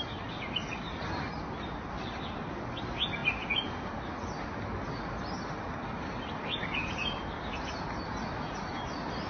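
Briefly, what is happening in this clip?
Small birds chirping and tweeting in short scattered calls over a steady outdoor background hiss.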